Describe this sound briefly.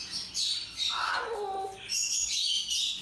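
Moluccan cockatoo calling: a string of short whistles sliding up and down in pitch, mixed with raspy, hissy calls.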